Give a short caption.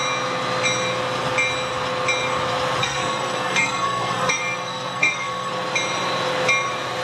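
Metra commuter train passing.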